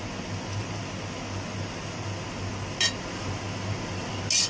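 Wire skimmer spreading parboiled rice in a cooking pot, clinking lightly against the pot once about three seconds in and twice near the end, over a steady low hum. The rice is being layered over the chicken for dum biryani.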